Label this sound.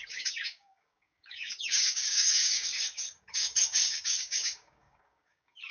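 budgerigar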